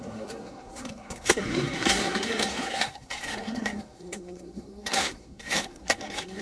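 Hand pallet jack rattling and clanking as it is pulled over a concrete floor, loudest about one and a half seconds in, followed by a few sharp clunks.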